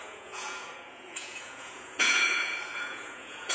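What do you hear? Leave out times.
Metal gym weights clanking.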